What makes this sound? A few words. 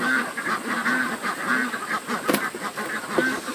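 waterfowl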